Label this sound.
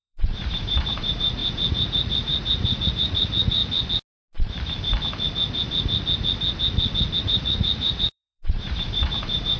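insects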